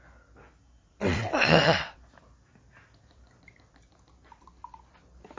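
One loud, harsh cough lasting under a second, about a second in, from a man who has just swallowed raw mustard oil. Faint trickles and small ticks follow as mustard oil is poured from a plastic bottle into a glass.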